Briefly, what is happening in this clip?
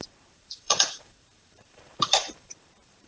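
Clicks from someone working a computer.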